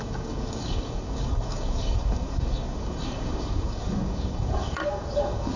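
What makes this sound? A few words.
pot lid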